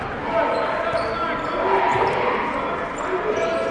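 A basketball being dribbled on a hardwood gym floor, under a steady murmur of crowd voices.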